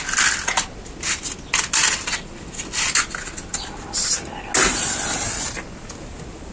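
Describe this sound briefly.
Scratchy rustling of a matchbox and dry kindling being handled.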